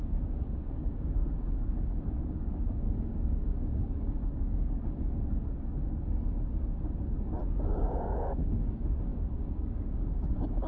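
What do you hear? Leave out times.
Steady low road and engine rumble inside the cabin of a moving van.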